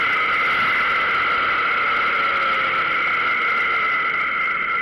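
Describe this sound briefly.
Steady rush of wind over a camera on a moving motorcycle, with a constant high two-note whistle laid over it and a faint engine note wavering underneath.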